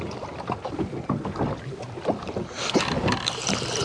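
Water lapping and slapping against the hull of a small fishing boat, with light irregular knocks.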